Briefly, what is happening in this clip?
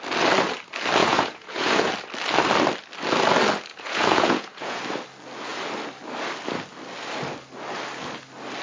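Therm-a-Rest NeoAir XLite air sleeping pads, the new NXT and the older model, crinkling as they are pressed again and again on a closed-cell foam roll mat over a Tyvek sheet.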